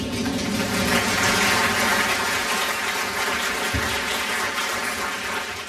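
Theatre audience applauding. The clapping swells about half a second in, holds steady, and dies down near the end.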